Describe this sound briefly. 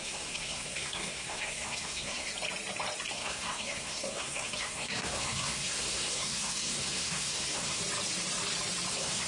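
Kitchen faucet running into a glass electric kettle as it fills, a steady splashing stream of water.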